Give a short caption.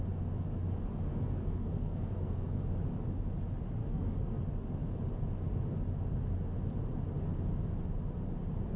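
Cabin sound of a Honda Civic Type R EP3 at a steady cruise: a steady low hum from its four-cylinder engine and HKS exhaust line over road and tyre noise.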